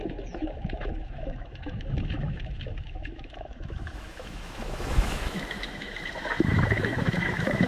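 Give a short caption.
Muffled underwater sound picked up by a GoPro under the sea: low water rushing and bubbling that changes abruptly several times.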